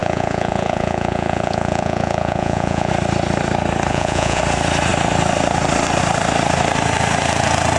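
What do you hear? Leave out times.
Airbus H135 air ambulance helicopter flying in low and settling to land, its rotor beat and turbines running loud and steady.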